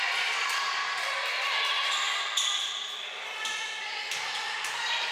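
Volleyball game in an echoing gym: crowd and players' voices over a steady din, with the thuds of the ball being played.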